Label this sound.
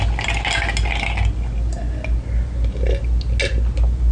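ice in glass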